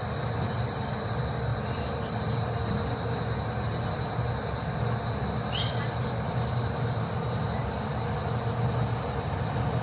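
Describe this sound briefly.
A steady, high-pitched chorus of insects chirping over a low, even rumble.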